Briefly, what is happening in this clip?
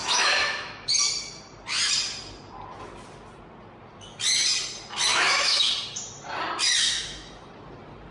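Macaws squawking: over a dozen loud, harsh screeches in three bouts separated by short pauses.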